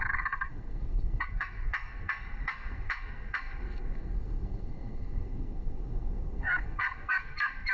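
Hunter's wooden turkey call yelping like a hen turkey: one short drawn note, then a run of about eight evenly spaced yelps, about four a second. A second, quicker run of yelps starts near the end.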